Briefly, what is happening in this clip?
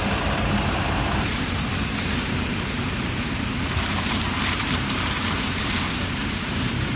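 A fire engine's engine and pump running steadily.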